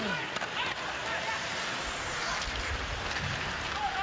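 Ice hockey arena sound during live play: a steady crowd murmur with skates scraping the ice and a few sharp clicks of stick and puck.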